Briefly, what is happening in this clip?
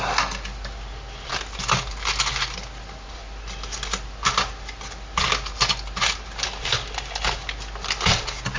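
Small plastic zip bags of screws crinkling as they are picked up and shuffled about, with many small clicks of the screws and bags on the bench. The sound comes and goes.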